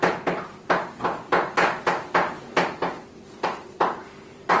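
Chalk writing on a green chalkboard: an irregular run of sharp chalk taps and strokes, about three a second, as symbols are written.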